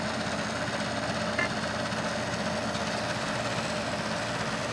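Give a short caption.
CNC milling machine running steadily.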